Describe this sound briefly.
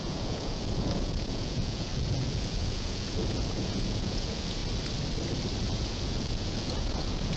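Heavy rain pouring during a thunderstorm, with thunder rumbling steadily underneath.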